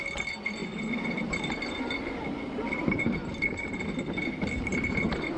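Mountain bike riding down a dirt trail: tyres rumbling over rough ground while the chain and bike parts clink and rattle, with a steady high-pitched whine on top.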